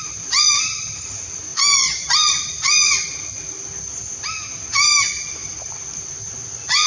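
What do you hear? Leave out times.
Grey crow (Corvus tristis) calling.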